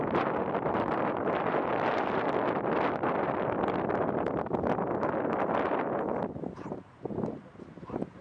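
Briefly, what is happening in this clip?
Dash 8 Q400 turboprop passing low overhead, a drone carrying steady propeller tones.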